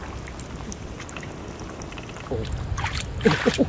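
Shallow water and mud in a flooded rice paddy being stirred and splashed, a soft sloshing at first. About two and a half seconds in come a run of louder splashes and knocks, with a few short low sounds that slide in pitch near the end.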